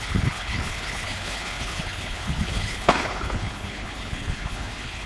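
Trackside outdoor ambience with an irregular low rumble of wind on the microphone, a few faint high chirps in the first second and a half, and one sharp click about three seconds in.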